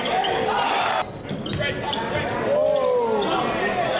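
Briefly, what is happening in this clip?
Basketball game in a gym: the ball bouncing on the hardwood court under the steady calling and shouting of many voices from the crowd and players.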